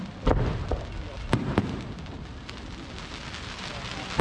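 Aerial fireworks shells bursting overhead: a sharp bang about half a second in, two more close together around one and a half seconds in, and another near the end, with a steady noisy hiss between them.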